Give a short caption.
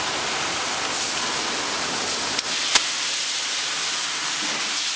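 Ice-making plant machinery running: a steady hum under a loud, even hiss.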